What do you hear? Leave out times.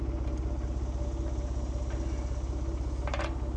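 Tractor engine idling steadily behind the hay mower-conditioner.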